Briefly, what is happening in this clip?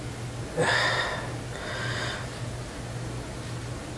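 A man's breaths, short snorting huffs and exhales, about five of them.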